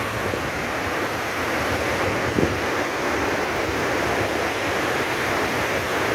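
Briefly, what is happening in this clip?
Heavy storm surf breaking on the shore: a steady rush of churning seawater, with wind buffeting the microphone in a few short thumps early on.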